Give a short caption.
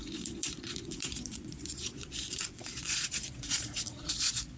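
Tissue paper crinkling and rustling in the hands while being bunched and wrapped with rubber bands: irregular crackles with scattered sharp clicks.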